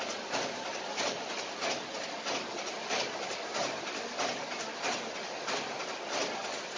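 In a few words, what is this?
paper bag machine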